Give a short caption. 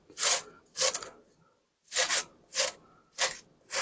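Raw potatoes being shredded on a hand grater.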